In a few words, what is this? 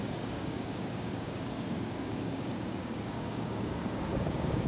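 car engine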